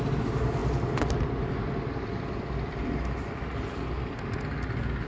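Steady low background rumble, with a faint click about a second in.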